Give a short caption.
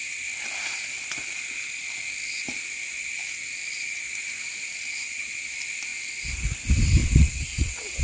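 A steady chorus of insects, an even high trill at two pitches that runs without a break, with a few faint clicks.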